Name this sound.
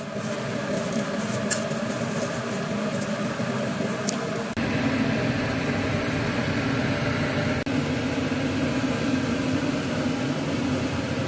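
appliance fan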